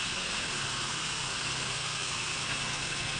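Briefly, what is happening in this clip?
Honda Freeway 250 scooter's engine running while riding, under a steady rush of wind on the onboard microphone.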